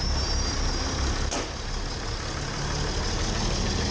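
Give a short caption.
Diesel multiple-unit railcar idling, a steady low engine rumble.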